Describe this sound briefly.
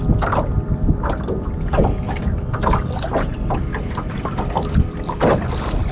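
Ambient sound aboard a fishing boat on open water: a steady low rumble of wind and water with a faint even hum, broken by many small knocks and clicks.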